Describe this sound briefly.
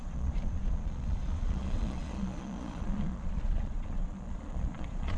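Steady low rumble of a Specialized Epic mountain bike's tyres rolling along a dirt trail, mixed with wind rushing over the microphone, with a couple of light clicks from bumps along the way.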